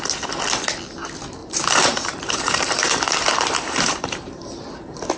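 Crinkly snack bag of potato sticks rustling as hands reach in and take sticks out, with a louder crackle about one and a half seconds in.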